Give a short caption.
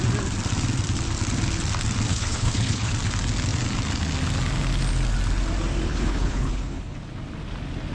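Street traffic on a wet road in the rain: car, motorcycle and auto-rickshaw engines running close by and tyres on wet tarmac, over a steady hiss of rain.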